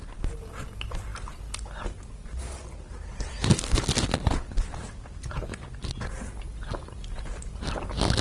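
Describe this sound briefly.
Close-miked eating by hand from a banana leaf: wet fingers squishing and scooping rice and curry against the leaf, and chewing with mouth smacks.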